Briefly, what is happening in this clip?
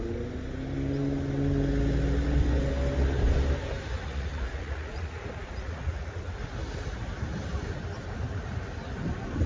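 Street traffic with wind rumbling on the microphone.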